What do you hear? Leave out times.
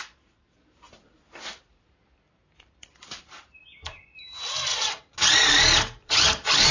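DeWalt 20V Max cordless impact driver driving a long deck screw into wood.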